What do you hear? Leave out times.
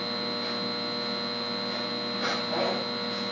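Steady electrical hum from switchgear and transfer-switch equipment, with several steady whining tones layered over it, high and low.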